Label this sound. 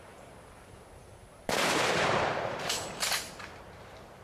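rifle volley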